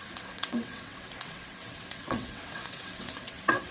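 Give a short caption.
Plastic spatula stirring and scraping a chicken and cheese filling in a non-stick frying pan, with irregular knocks of the spatula against the pan over a low sizzle. The filling is being mixed over the heat to melt the cheese.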